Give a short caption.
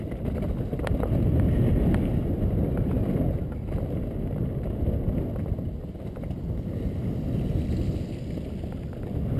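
Mountain bike descending rocky singletrack heard from a bike-mounted action camera: wind buffeting the microphone over a low rumble of tyres on loose stones, with rapid rattles and clicks from the bike over the rocks. It grows louder as the ride goes on.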